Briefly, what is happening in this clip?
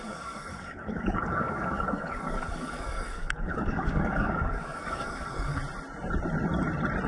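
Scuba diver breathing through a regulator underwater: a hiss on each inhale.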